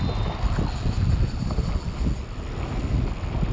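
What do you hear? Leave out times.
Wind buffeting the microphone in gusts, over surf washing against shoreline rocks.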